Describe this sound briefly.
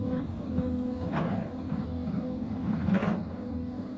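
Hyundai crawler excavator's diesel engine running steadily under hydraulic load while it digs.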